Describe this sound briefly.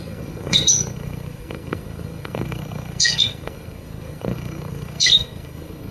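A domestic cat purring steadily while being stroked, a low continuous purr.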